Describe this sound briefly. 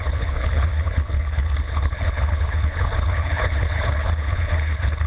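Wind buffeting the microphone of a handlebar-mounted action camera on a road bike descending at high speed: a loud, steady low rumble.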